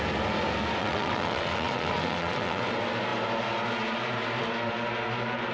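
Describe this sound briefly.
Several racing motorcycle engines running at high revs together, a steady drone of overlapping engine notes whose pitches shift slowly.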